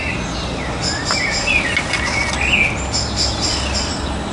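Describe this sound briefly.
Scattered short, high bird chirps and cheeps over steady low background noise.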